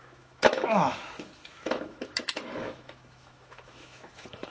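Torx-head brake caliper slider bolt breaking loose under a wrench with one sharp crack about half a second in, followed by a short falling vocal grunt. Scattered metallic clicks of the tool and caliper follow.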